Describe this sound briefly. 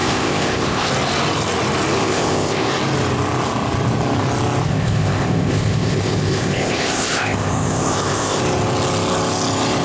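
Several demolition derby cars' engines running and revving at once, their pitch rising and falling, with a few sharp knocks of cars colliding.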